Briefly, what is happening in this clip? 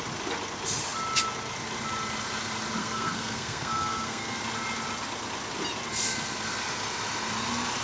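Heavy diesel machinery running steadily at a load-handling site, a truck and a hydraulic crane at work.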